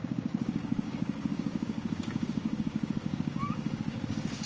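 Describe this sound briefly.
A small engine running steadily with a fast, even throb.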